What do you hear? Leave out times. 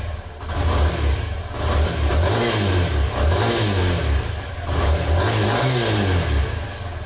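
Suzuki Van Van single-cylinder four-stroke engine through its stock exhaust silencer.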